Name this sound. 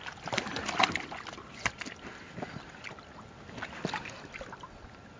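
water splashing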